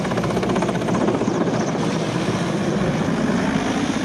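Large transport helicopter flying low overhead, its main rotor beating rapidly over loud, steady engine noise that swells slightly about a second in.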